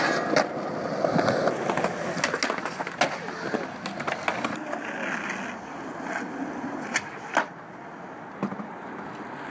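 Skateboard wheels rolling on pavement, with sharp clacks from the board, two of them loud: one near the start and one about three quarters of the way through.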